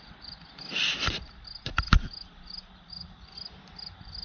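An insect chirping steadily in short, high pulses, about three a second. A brief rustle comes about a second in and a couple of sharp clicks about two seconds in.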